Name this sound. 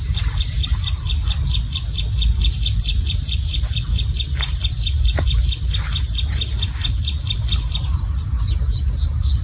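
bird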